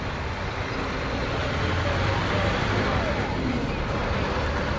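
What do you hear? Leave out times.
Semi truck heard from inside the cab at highway speed: steady diesel engine drone and road noise, slowly getting louder.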